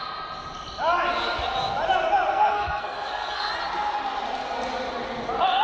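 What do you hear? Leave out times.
A basketball bouncing on a concrete court, with repeated knocks throughout, under nearly constant calling and shouting from players and onlookers.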